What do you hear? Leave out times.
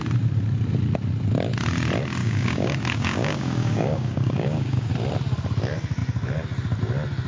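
Several sport quad (ATV) engines running and revving as the quads ride around close by. The pitch rises and falls again and again with the throttle.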